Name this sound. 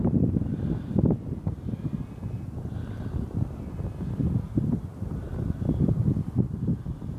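wind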